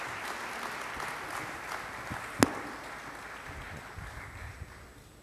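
Audience applauding, the applause thinning out and dying away over the last couple of seconds. A single sharp click about two and a half seconds in is the loudest moment.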